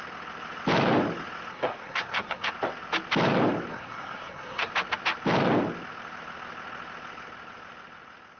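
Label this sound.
school bus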